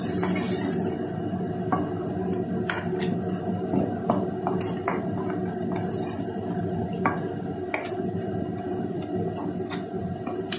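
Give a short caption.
A spatula stirring crab pieces in masala around a steel kadai, scraping and knocking against the pan in scattered clicks, over the steady sizzle of the frying mixture.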